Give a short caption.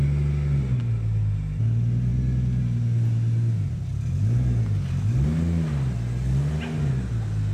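Tuned Nissan Skyline R33's straight-six engine idling, blipped repeatedly with short throttle revs that rise and fall quickly, several in a row.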